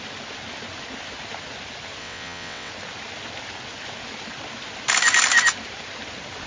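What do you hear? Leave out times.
Small waterfall splashing down rock into a shallow pool.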